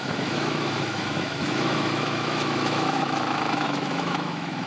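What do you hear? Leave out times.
1988 Kawasaki Mojave 250 ATV's single-cylinder four-stroke engine running hard under load.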